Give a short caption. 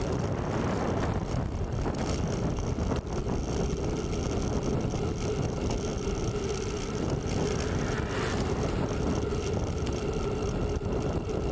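Steady wind rushing over the microphone of a camera riding on a moving bicycle, with a low rumble of tyres rolling on asphalt.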